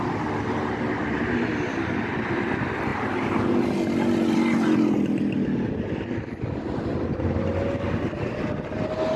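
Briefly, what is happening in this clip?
Street traffic: cars driving past close by.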